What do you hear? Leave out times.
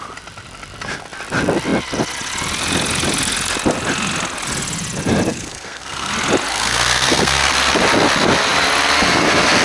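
Paramotor engine running.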